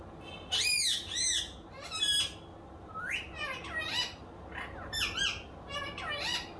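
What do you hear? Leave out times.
Parrot giving shrill, repeated squawking calls in clusters of several quick notes, with short pauses between the clusters.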